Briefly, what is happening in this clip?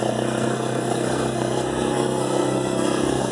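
Arctic Cat 375 4x4 automatic ATV engine running steadily while riding.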